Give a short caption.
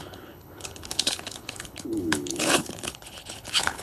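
Foil Panini Prizm football card pack crinkling and tearing as it is ripped open by hand.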